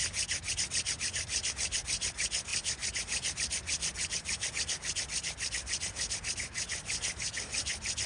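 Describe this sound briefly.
Hand drill for friction fire: an elderberry spindle spun back and forth between the palms, grinding into a cottonwood fireboard with an even, rhythmic rasping, one pulse for each stroke. The board is heating to the point of smoking as dark char dust collects in the notch.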